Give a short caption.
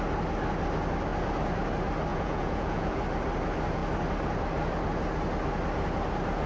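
A train passing close by, a loud steady noise.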